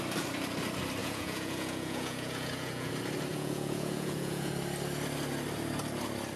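ATV engine running steadily under load as it tows a driveway grader whose ripper teeth are breaking up a muddy gravel driveway, the engine note shifting slightly with the throttle.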